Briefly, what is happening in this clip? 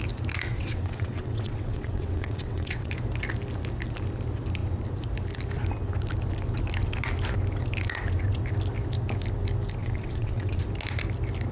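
Maltese dogs crunching and chewing hard homemade sweet-potato dog cookies: irregular sharp crunches and clicks, scattered unevenly, over a steady low hum.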